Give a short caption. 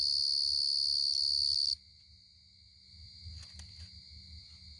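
Field cricket calling close by in one steady, high trill that grows louder as it is approached.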